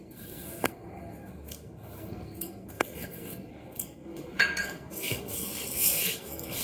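Hand rubbing and mixing a dry, crumbly flour, semolina and ghee mix in a metal pot: rustling and scraping of the mix against the metal, with a few light clicks. It grows busier and louder from about four and a half seconds in.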